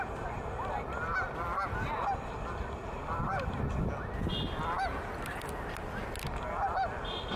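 Geese honking: a flock calling over and over in short, overlapping honks.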